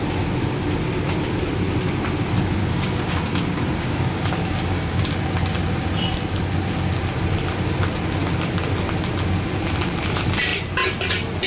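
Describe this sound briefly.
Steel spatula scraping and stirring fried rice across a large iron wok, over a steady low rumble.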